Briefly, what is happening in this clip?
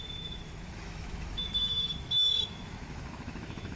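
Busy city street traffic: engines of cars, motorcycles and auto-rickshaws running past in a steady rumble, with frequent short horn toots.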